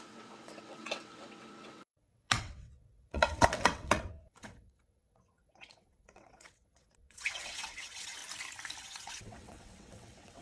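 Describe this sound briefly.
Sliced ginger, scallion, star anise and other whole spices sizzling in hot oil in a frying pan.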